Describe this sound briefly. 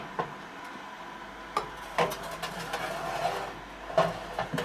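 Glass jars filled with cucumbers being set down and shifted on a metal baking tray: a string of sharp clinks and knocks, about ten in all, with soft scraping in between.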